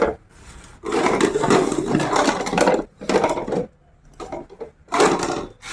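Hard plastic PVC pipe fittings clattering and rattling as they are handled and packed. The sound comes in several separate bursts, the longest lasting about two seconds.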